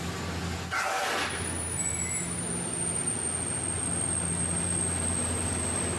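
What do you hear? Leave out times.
Bandsaw fastener-cutting machine running with a steady low hum.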